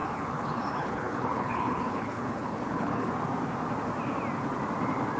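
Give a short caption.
Distant GWR 2-8-0T steam tank locomotive working as it approaches, a steady sound without clear beats, with birds chirping faintly over it.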